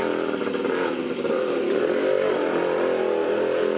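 A vehicle engine running steadily, its pitch shifting slightly up and down.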